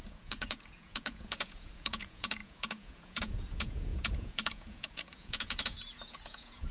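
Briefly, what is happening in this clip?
Wood chisel paring and chopping into a timber beam: an irregular run of sharp clicks and cracks as the blade cuts and splits off chips, with a few dull thumps among them.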